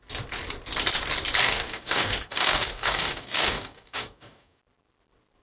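Wrapper of a Panini Prizm trading card pack being torn open and crinkled by hand: a run of crackling, rustling bursts lasting about four seconds that stops suddenly.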